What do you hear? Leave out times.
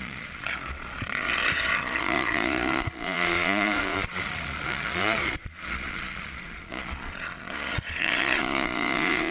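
Motocross dirt bike engine heard on board, revving up and falling back again and again as the rider works the throttle and gears around the track. There are a few sharp knocks along the way.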